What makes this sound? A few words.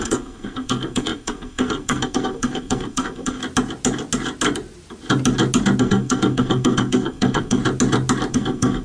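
prop nut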